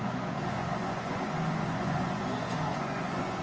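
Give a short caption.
Steady low mechanical hum in the background, with a droning tone that swells a little now and then.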